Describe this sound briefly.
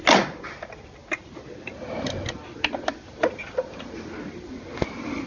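Handling noise from a Hoover Convertible 589 upright vacuum: irregular sharp clicks and knocks.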